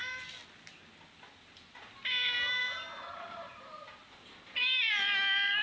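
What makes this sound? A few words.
cat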